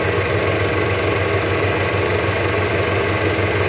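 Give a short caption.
Cine film projector running: a steady, unbroken mechanical whirr and clatter of its motor and film transport.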